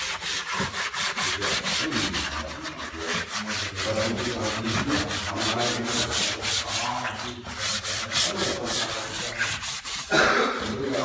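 A hand brush scrubbing the foam-covered plastic engine cover of an Audi TT 2.0 TFSI, with brisk back-and-forth strokes at about four a second.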